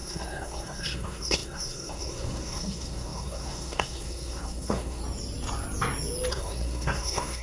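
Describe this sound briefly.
Leaves and stems rustling and snapping as garden greens are picked by hand, with scattered sharp clicks.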